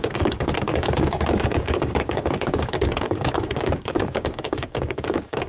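Many footsteps hurrying off, a dense irregular patter of taps and thuds that thins out and fades away near the end: a group of soldiers spreading out to search.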